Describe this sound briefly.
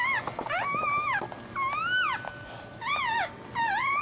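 Newborn Maltese puppy squealing.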